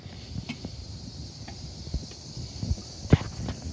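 A kamado grill's lid being opened: scattered small handling clicks and one sharp click about three seconds in, over a steady faint hiss.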